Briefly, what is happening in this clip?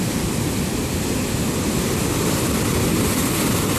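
Sea surf breaking and washing in foam around rocks at the shoreline, a continuous rush of water with a deep rumble of wind on the microphone.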